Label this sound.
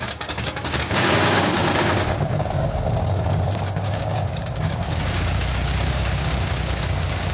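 engine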